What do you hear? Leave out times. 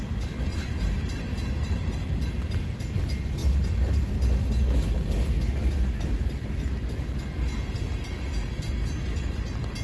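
Freight train of tank cars, covered hoppers and boxcars rolling past close by.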